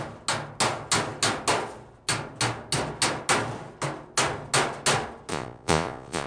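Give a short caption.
Hammer planishing a tack-welded steel car-body side panel.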